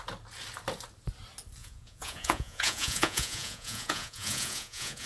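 A textured foam paint roller working thick epoxy paint: first rolled back and forth in a plastic roller tray, then rolled over a truck's door panel, a rough rubbing made of many small clicks and scrapes.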